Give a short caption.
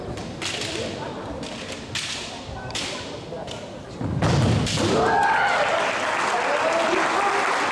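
Kendo bout: sharp knocks of bamboo shinai striking and tapping against each other, with stamps on the wooden floor.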